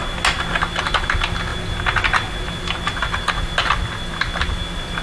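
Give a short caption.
Computer keyboard typing in short runs of keystrokes.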